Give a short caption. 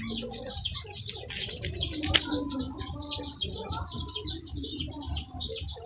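Birds chirping in quick, constant short chirps, faint against a low background rumble.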